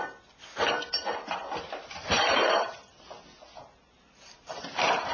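Aluminium pots clattering and scraping as a cocker spaniel puppy noses at them, in several bursts with brief metallic ringing.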